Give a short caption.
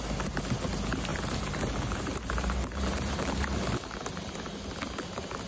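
Steady rain falling on grass and leaves: an even hiss full of small drop ticks.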